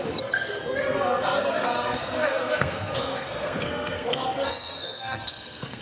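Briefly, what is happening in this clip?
Basketball game sounds in a large gym: a ball bouncing on the hardwood floor amid indistinct players' and spectators' voices, all with hall echo.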